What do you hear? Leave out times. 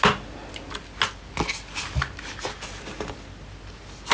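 Scattered clicks and taps of craft tools being handled on a tabletop: a marker pen and a hand-held hole punch.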